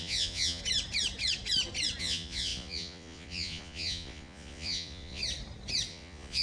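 A bird calling: a fast run of harsh, downward-sweeping notes, about four a second, slowing about two and a half seconds in to roughly two a second, with the loudest two notes near the end.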